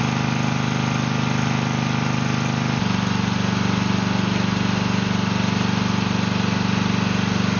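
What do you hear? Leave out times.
Pump motor running steadily as it drives liquid through a Liquid Controls M-7-1 flow meter and a master meter under calibration.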